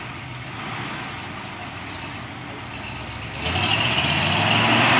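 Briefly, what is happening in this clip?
Truck engine revving hard in a mud-hole tow-strap recovery.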